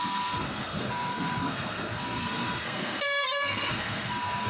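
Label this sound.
traffic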